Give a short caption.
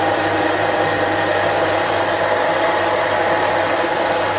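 Mini lathe running, its motor and gearing giving a steady whine while a tool turns the outside of a cast iron cylinder sleeve.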